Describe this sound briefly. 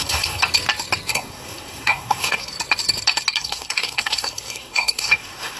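Metal parts and hand tools clinking and clicking against each other while tractor front-axle parts are handled.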